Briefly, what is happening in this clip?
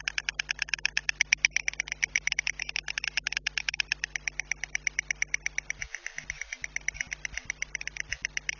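White storks clattering their bills in a rapid, continuous dry rattle, the territorial display of the nest's owners against intruding storks. A steady low hum lies underneath.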